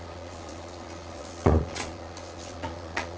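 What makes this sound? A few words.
knocks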